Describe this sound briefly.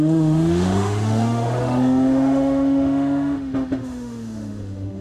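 Off-road race car's engine revving hard.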